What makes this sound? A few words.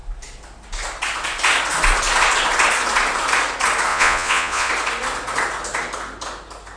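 audience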